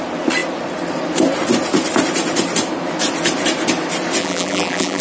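Chinese cleaver chopping garlic finely on a plastic cutting board: a run of short knocks of the blade on the board. One loud knock comes about one and a half seconds in, then quicker steady chops at about three or four a second.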